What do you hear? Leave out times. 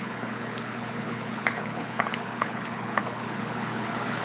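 Shelled borlotti beans dropping into a stainless-steel bowl.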